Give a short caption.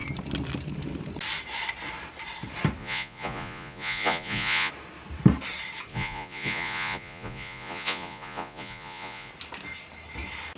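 Kitchen handling sounds: scattered taps and knocks of pastry work and dishes.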